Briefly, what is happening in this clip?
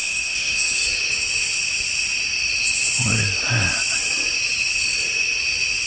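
Night chorus of crickets and other insects.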